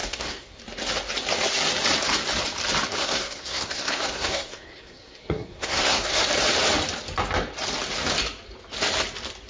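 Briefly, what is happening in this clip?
Loud crackling, rustling handling noise full of fine clicks, in two long stretches with a short pause between.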